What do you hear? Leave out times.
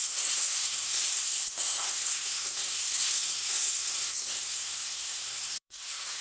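Potato pieces and spice paste sizzling in hot oil in a steel kadai as the masala is sautéed, stirred and scraped with a steel spatula.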